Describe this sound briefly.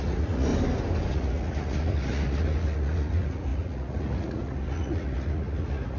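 Train rolling past on the line: a steady low rumble.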